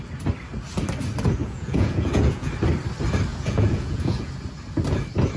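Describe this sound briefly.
Boxing gloves landing in a sparring exchange.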